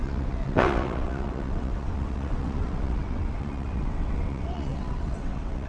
Soundscapes > Urban
A recording from Bloomsbury Square gardens, London. Day time.